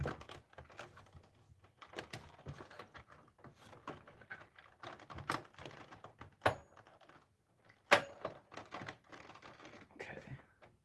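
Irregular clicks, taps and knocks of a replacement speaker being pushed and shifted into a TV's plastic housing where it doesn't fit well, with a sharp louder knock about seven and a half seconds in.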